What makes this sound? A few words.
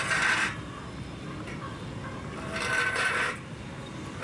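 scraping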